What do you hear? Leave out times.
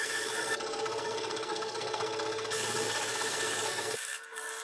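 Scroll saw running and cutting a circle through a wooden blank.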